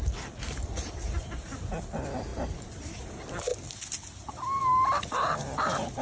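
Chickens clucking faintly, with one drawn-out call that rises and then holds, about five seconds in.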